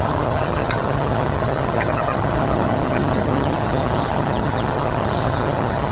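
A bird calling, a quick pair of short notes about two seconds in and a few fainter ones later, over a steady low background rumble.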